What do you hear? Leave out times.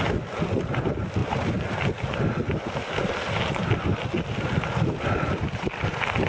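Recumbent bike's tyres rolling over a loose gravel road, with a steady crunching rush and many small irregular ticks and rattles, and wind buffeting the microphone.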